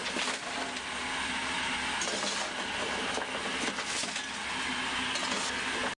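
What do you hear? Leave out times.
Steel coal shovel scraping into the coal in a steam locomotive's tender and throwing it into the firebox, lumps of coal clattering and knocking, over the steady running noise of the locomotive in the cab.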